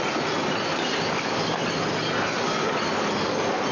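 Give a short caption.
Veneer composer (core veneer jointer) running in a plywood mill: a steady, loud mechanical clatter and hiss from its feed chains and rollers, with occasional sharp clicks.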